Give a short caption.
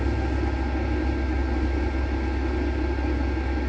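Steady hum of the TIG welding set running.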